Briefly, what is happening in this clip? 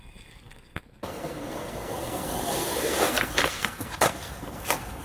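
Skateboard wheels rolling on concrete, with several sharp clacks from the board.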